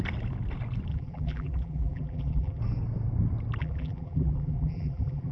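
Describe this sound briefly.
Choppy water lapping and splashing against a small fishing craft close to the microphone, with wind.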